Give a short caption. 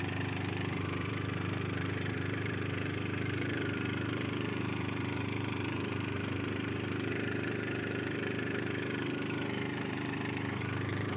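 Single-cylinder diesel engine of a two-wheel walking tractor running steadily under load, hauling a trailer through deep mud.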